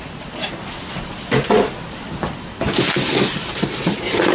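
Cardboard boxes being handled: a couple of sharp knocks, then a cardboard box scraping as it is slid out of a larger shipping carton.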